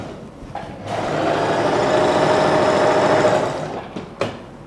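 Sewing machine stitching a seam in fabric in stop-start runs: it stops just after the start, runs steadily again from about a second in for some three seconds, then winds down, and a single click follows near the end.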